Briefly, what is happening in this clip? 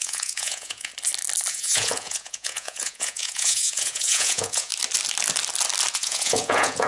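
Printed paper wrappers being crinkled and torn off bars of soap by hand: long spells of dense crackling, with a quieter stretch of a few light rustles and clicks in between.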